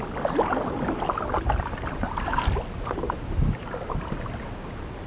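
Kayak paddling: splashing and dripping water with small knocks, and two dull thumps about one and a half and three and a half seconds in, dying down near the end.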